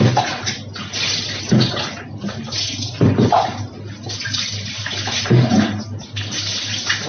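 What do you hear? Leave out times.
Water poured from a plastic dipper over a wet dog to rinse off soap, splashing onto a tiled floor.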